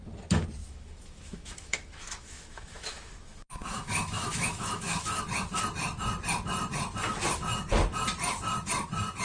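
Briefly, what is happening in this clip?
A few faint clicks.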